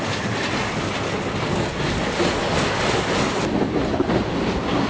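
Roller coaster train running along its track, a loud steady rattle and rumble of wheels on rail.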